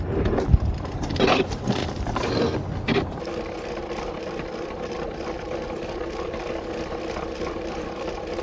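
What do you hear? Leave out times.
Prototype battery-electric rail cart riding along old rails: a steady hum from its electric drive with a fast ticking rattle of the wheels on the track.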